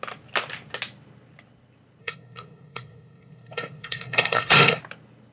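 Plastic bag of Halls cough drops being handled and crinkling: scattered sharp crackles, then a dense, louder burst of crinkling about four and a half seconds in.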